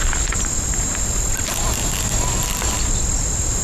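Crickets trilling steadily in the grass: one unbroken high-pitched note, over a low rumble and a few faint clicks.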